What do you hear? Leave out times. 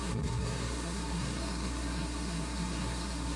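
Steady electrical mains hum with a stack of higher overtones, picked up in the recording.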